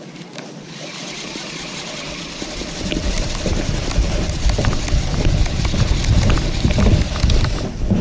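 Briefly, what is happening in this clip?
Wind buffeting the camera microphone as a rumbling rush, with scattered knocks and rustles of handling and movement on a floating dock.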